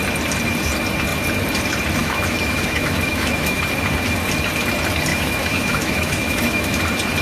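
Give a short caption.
Battered pieces of fish fillet sizzling and crackling in hot oil in a wok, a steady frying hiss peppered with small pops. A faint steady high whine runs underneath.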